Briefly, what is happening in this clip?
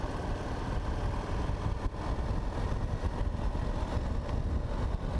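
Honda NC700X's parallel-twin engine running at road speed, recorded on board with heavy wind rumble on the microphone.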